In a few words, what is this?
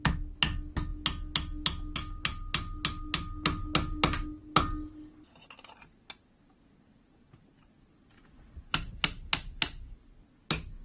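hammer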